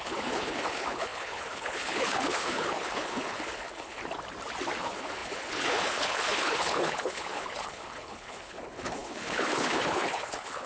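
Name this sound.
sea waves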